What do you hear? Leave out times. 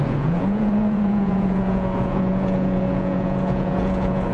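Citroën Saxo VTS four-cylinder engine running hard at high, steady revs, heard from inside the cabin at track speed with road and wind noise.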